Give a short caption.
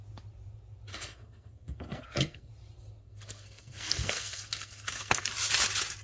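Sandpaper rubbing back and forth by hand on the steel head of a hatchet multitool, finish-sanding the metal.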